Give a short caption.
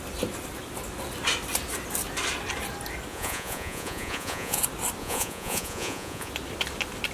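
Crested porcupine chewing and gnawing its food at close range: a long run of irregular crunching clicks, thicker in some stretches than others.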